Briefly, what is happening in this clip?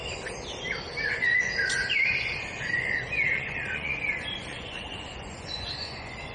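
Songbirds singing at dawn, many short warbling and gliding phrases overlapping through the whole stretch over a low outdoor background.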